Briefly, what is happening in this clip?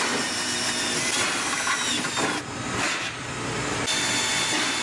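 Cordless drill running a step bit through a steel truck fender to enlarge the mounting holes. The motor whirs and the bit squeals against the sheet metal, the squeal shifting in pitch as it cuts, with a few brief pauses between runs.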